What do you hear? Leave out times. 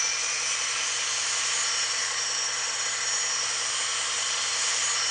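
Sound decoder in an HO scale model gas turbine locomotive playing the turbine start-up through the model's small speakers.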